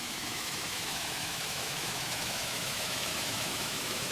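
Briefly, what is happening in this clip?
Water rushing and splashing down a small concrete weir in a levada irrigation channel.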